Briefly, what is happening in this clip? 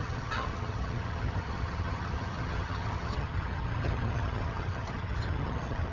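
The truck's International DT466 inline-six diesel runs steadily with an even, fast-pulsing low rumble while it powers the digger derrick's hydraulics as the boom swings.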